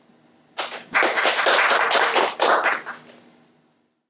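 Audience applauding, starting about a second in and dying away near the end.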